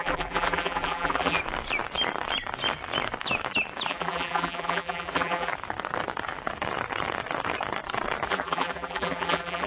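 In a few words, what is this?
rain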